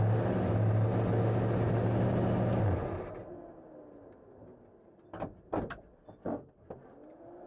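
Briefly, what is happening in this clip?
SIN R1 GT4 race car's V8 heard from inside the cockpit, its revs slowly falling as the car slows.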